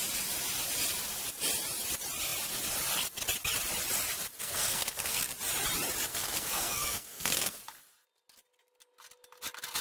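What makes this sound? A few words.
angle grinder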